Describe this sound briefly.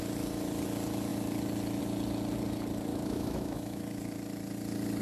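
Motor fishing boat's engine running steadily under way.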